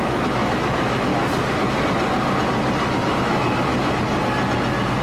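CC 204 diesel-electric locomotive running with a loud, steady engine drone.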